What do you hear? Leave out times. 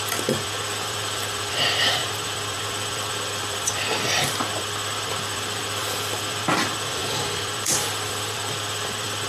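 Steady low electrical hum.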